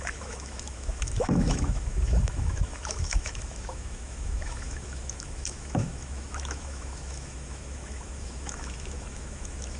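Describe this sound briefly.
Kayak paddling on calm river water: irregular paddle strokes and small splashes.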